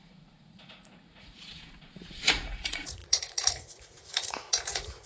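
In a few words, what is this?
electric ratchet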